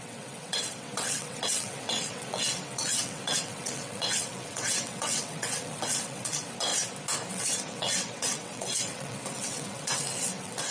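Wooden spatula scraping and knocking against a tilted non-stick kadai, about two strokes a second, as fried vermicelli is pushed out onto a steel plate. A steady low hum runs underneath.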